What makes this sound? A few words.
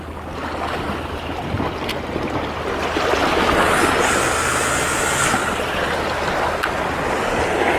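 waves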